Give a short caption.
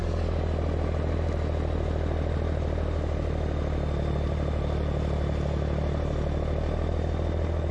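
Heavy truck engine running steadily, heard from inside the cab with cab rattle, as the truck drives across a harvested corn field.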